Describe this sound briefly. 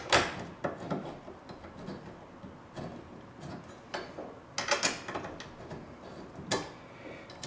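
Irregular clicks, taps and clatter of a small metal hand tool and metal parts being handled inside an open rack-server chassis. The sounds come in scattered clusters.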